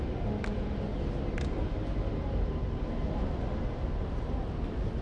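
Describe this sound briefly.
Rainy city street ambience: a steady low rumble of traffic and wet-street noise.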